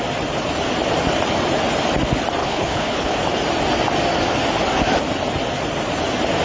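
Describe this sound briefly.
Fast-flowing floodwater rushing through a street in a steady torrent.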